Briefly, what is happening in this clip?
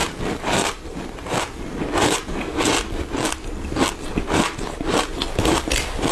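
Matcha shaved ice being bitten and chewed close to the microphone.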